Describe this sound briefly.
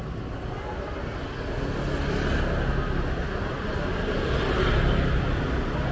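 Street traffic.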